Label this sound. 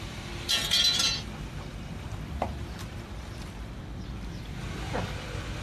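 clatter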